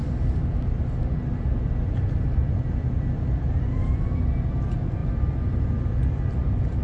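Ship's machinery running with a steady low drone. A faint rising whine comes in about three and a half seconds in and then holds.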